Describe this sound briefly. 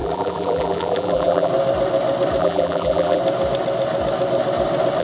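Baby Lock Zeal sewing machine running under the foot control while stitching a one-step buttonhole.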